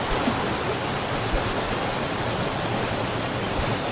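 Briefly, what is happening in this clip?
Shallow stream running over flat rock slabs: a faint, steady rush of water.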